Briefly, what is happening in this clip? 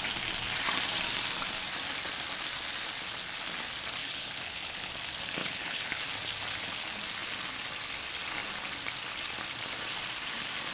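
Pieces of marinated, starch-coated snakehead fish frying in hot tea oil in a large wok.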